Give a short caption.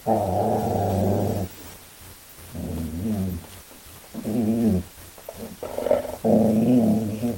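Dog growling: five low growls in a row.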